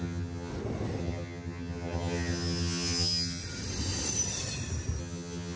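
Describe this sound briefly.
CSX double-stack intermodal freight train passing close by: the steady rumble and rattle of container-laden well cars rolling over the rails.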